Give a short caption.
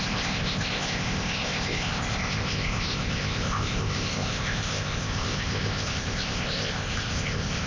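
Aquarium air pump and water running: a steady low hum under continuous bubbling water noise from an airstone's rising bubbles.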